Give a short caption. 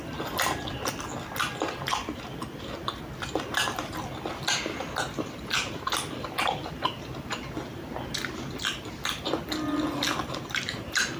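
Close-miked mouth sounds of a person biting and chewing a sausage: a steady run of wet clicks and smacks.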